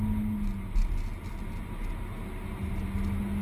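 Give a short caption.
Peugeot 208 GTi's 1.6-litre turbocharged four-cylinder engine running at track speed, heard from inside the cabin under a heavy low rumble of road and wind noise.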